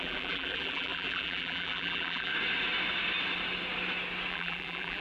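Narrow-gauge passenger train pulling out behind a steam locomotive: the coaches roll past on the rails with a steady wheel-and-rail noise and a few faint clicks.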